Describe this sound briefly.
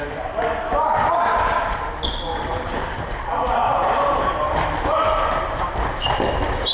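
Indoor football being played in a sports hall: players' voices calling out on and off, with the ball thudding as it is kicked and bounces on the hall floor. The sounds echo in the hall.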